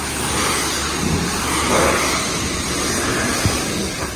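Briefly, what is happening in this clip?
High-pressure washer lance spraying water onto a car's body panels: a steady, dense hiss with spattering.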